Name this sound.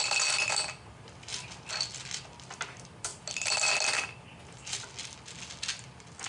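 craft gems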